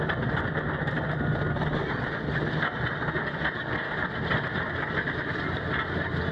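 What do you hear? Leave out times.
Hitachi ZX350LC-3 crawler excavator's diesel engine running steadily while the machine travels on its steel tracks, with a dense clatter of clicks and rattles over the engine sound.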